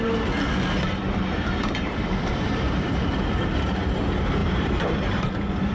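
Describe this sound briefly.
Passenger train's coaches rolling past at speed, a steady rumble with the wheels clattering over the rail joints.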